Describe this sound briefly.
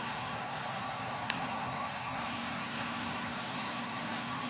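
Steady electrical hum with a few fixed tones, broken by two small clicks.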